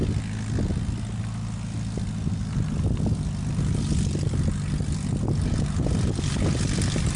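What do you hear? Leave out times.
Baby Ace light plane's engine and propeller running at a steady low power, growing gradually louder as the plane comes closer.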